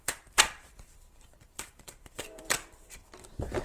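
Tarot deck being shuffled by hand: a run of irregular, sharp card snaps and slaps, a few each second.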